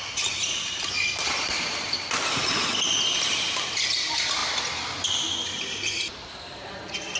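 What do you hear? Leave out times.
Badminton rally: repeated sharp cracks of rackets striking the shuttlecock, mixed with short high squeaks of players' shoes on the court floor, echoing in a large hall.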